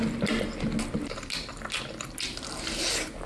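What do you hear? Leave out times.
Close-miked eating: a person chewing and biting into food, an irregular run of sharp clicks throughout.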